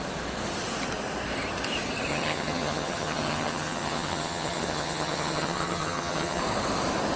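Steady rushing noise of wind buffeting the camera's microphone, growing a little louder near the end.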